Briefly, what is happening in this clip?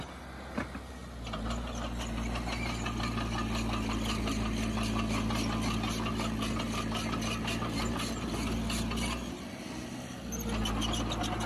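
Heavy diesel earthmoving machinery working.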